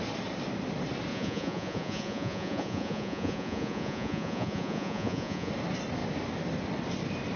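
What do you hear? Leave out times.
Freight train of railway tank wagons rolling slowly past close by, with a steady rumble and clatter of steel wheels over the rails.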